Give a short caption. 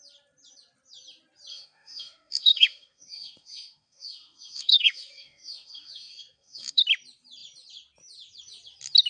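Prenjak calling persistently.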